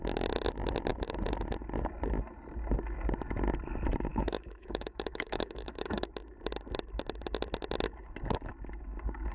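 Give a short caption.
Mountain bike riding fast down a rough dirt singletrack, heard from a camera mounted on the bike: wind buffets the microphone steadily, and the bike and its mount rattle and knock over roots and rocks.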